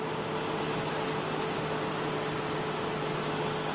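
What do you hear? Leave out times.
Steady cabin noise of a Boeing 757 on approach, heard from a window seat beside the wing-mounted jet engine: an even rush of engine and airflow noise with a low hum.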